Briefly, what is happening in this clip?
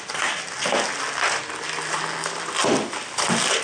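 Packaging being handled: paper sheets, a cardboard box and a plastic bag rustling and crinkling, with irregular light knocks.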